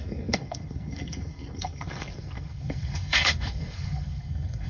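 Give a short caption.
Sharp metal clinks of a stovetop moka pot being handled and set down on a small wood stove.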